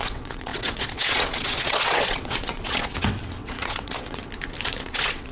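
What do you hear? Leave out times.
Foil trading-card packs being torn open and crinkled by hand in bursts, with soft taps now and then.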